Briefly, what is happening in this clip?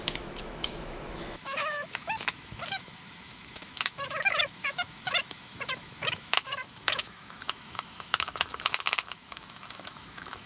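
Metal hand tools clinking and clicking on a workbench as the bolts and nuts holding the two aluminium wheel halves are loosened, in quick, irregular strokes.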